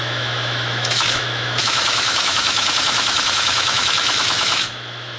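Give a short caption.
Teletype ASR 33 running with its motor humming steadily.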